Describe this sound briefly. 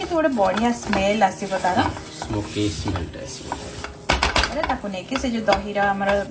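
Besan (gram flour) being stirred in hot mustard oil in a pan, sizzling, with the spoon scraping and clicking against the pan.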